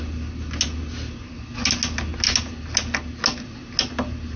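Detent clicks of the rotary digit-setting knobs on a Data Precision 8200 DC calibrator being turned step by step. There are about ten sharp clicks at uneven intervals, several in quick succession around the middle.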